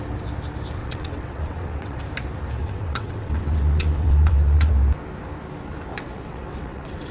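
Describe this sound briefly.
Plastic electrical connectors and wiring-harness clips being pushed into place by hand on an engine, a scattered series of sharp clicks with the rustle of the harness.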